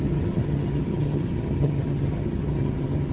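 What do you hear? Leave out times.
British Rail Class 08 diesel shunter's English Electric six-cylinder engine idling steadily.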